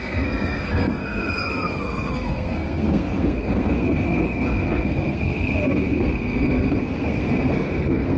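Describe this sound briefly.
JR Yamanote Line electric train heard from inside the car as it pulls out and picks up speed. A steady rumble of wheels on rails runs under a thin high squeal.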